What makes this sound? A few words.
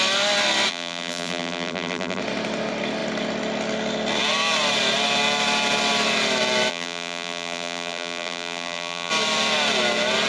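chainsaw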